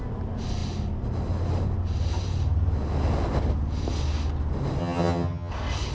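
Low, steady rumble of wind on the microphone, with short hissing rustles about once a second.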